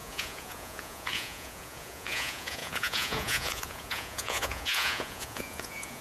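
Footsteps on a concrete floor with rustling handling noise and scattered light knocks and scuffs, getting busier about halfway through; the car's engine is not running.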